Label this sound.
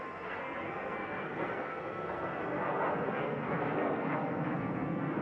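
jet aircraft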